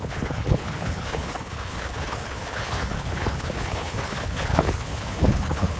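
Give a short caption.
Wind buffeting a phone's microphone during a downhill run on a ski slope, a low, uneven rushing with gusts, mixed with the scrape of sliding over packed snow.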